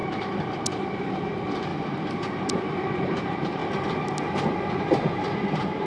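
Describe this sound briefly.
Inside a c2c Class 357 Electrostar electric multiple unit running at speed: a steady rumble of wheels on rail, scattered clicks from the track, and several steady whining tones.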